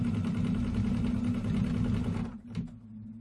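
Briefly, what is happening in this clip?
Computerized embroidery machine stitching out a small eye in black thread: a few faint clicks.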